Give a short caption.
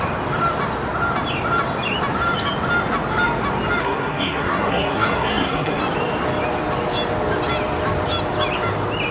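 Birds calling and chirping, many short calls all through, over a steady background rush.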